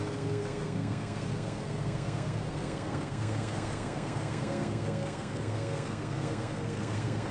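Pontoon boat under way: its motor runs with a steady drone, mixed with wind buffeting the microphone and choppy water washing against the hull.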